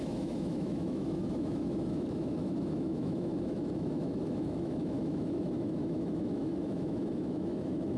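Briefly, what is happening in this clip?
Cabin noise of a Boeing 757-200 taxiing onto the runway, its jet engines running steadily.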